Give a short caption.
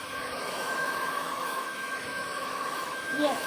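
Handheld hair dryer running steadily while blow-drying hair: a constant whine over the rush of air.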